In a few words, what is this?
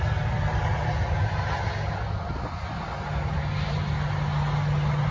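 aircraft engine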